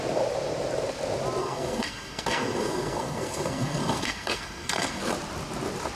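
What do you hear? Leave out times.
Skateboard wheels rolling over a skatepark surface, broken by a series of sharp board clacks from pops and landings.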